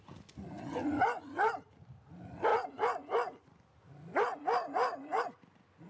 schadeland - auf der straße
Produktion: Deutschlandradio Kultur/Norddeutscher Rundfunk 2009